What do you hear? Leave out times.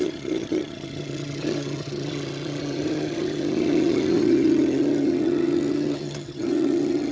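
Viper 150cc dirt bike's single-cylinder engine running under way, its pitch rising and falling as the throttle opens and closes.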